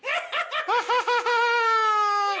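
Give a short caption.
High-pitched laughter in quick, evenly repeated bursts of "ha".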